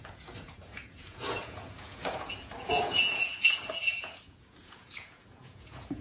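A metal spoon stirring in a ceramic mug, clinking and scraping with a light ringing for about a second and a half near the middle; this is the loudest sound. Around it come soft rustles and small clicks of bread being torn and a monkey eating.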